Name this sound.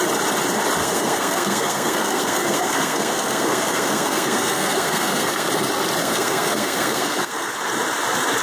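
stream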